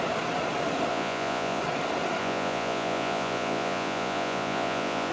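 Movie film projector running: a steady mechanical whir with a constant tone in it.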